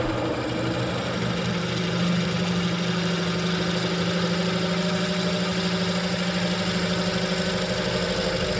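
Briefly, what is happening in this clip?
A 27/64 in twist drill in a benchtop mill boring a balance hole into a steel two-stroke crank flywheel. The spindle motor hums steadily.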